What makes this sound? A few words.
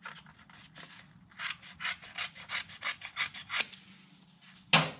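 scissors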